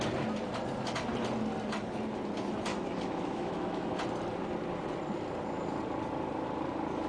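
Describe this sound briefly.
Aboard a 2001 Scania CN94UA OmniCity city bus under way: the engine's steady drone under frequent clicks and rattles of the body and fittings.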